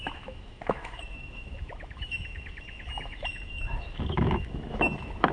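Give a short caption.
A hooked bass splashing and thrashing at the water's surface beside a kayak as it is played on a light spinning rod.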